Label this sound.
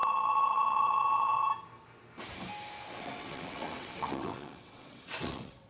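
train doors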